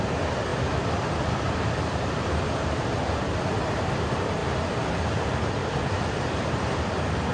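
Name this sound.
jet engine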